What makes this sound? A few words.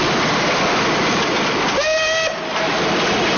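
steam whistle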